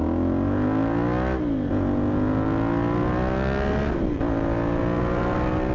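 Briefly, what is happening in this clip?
CFMoto 450NK's parallel-twin engine through a short stainless SC Project-copy slip-on exhaust, pulling up through the gears.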